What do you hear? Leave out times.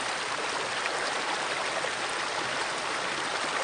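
Water of a small, fast-flowing creek rushing over rocks: a steady, even rush with no breaks.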